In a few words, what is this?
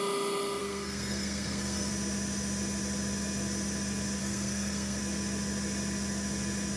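milling machine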